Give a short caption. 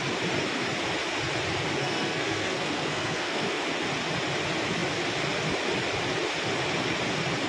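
Swollen, fast-flowing floodwater rushing steadily over rapids.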